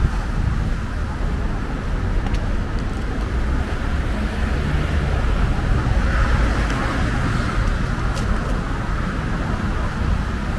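Street ambience with steady traffic rumble, swelling a little around the middle as a vehicle passes.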